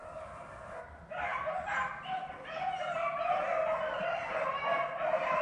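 A pack of beagles baying on a rabbit's trail, faint at first and then swelling into a loud chorus of overlapping voices about a second in. This is the sign that the dogs have jumped another rabbit and are running it.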